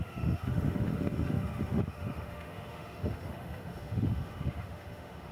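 Electric motor and propeller of a radio-controlled scale boat running out on the water, heard as a faint steady whine, under irregular low gusts of wind on the microphone.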